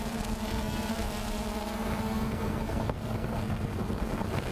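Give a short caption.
A vehicle engine droning at a steady, even pitch as it drives along a dirt road, over a low rumble.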